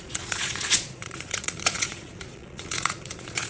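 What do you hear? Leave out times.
Strip of small plastic zip bags of diamond-painting drills crinkling and rustling as it is handled: an irregular run of crackles.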